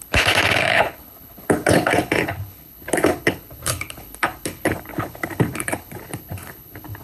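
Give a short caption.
Plastic Lego bricks clicking and clattering as a Lego candy machine is handled, turned over and opened up, with small balls rattling about in it and in the hand.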